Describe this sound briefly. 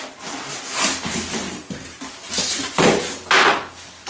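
Cardboard box and packing being pulled open and handled, with flaps rustling and scraping.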